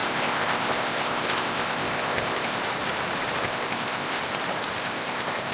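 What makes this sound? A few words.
rain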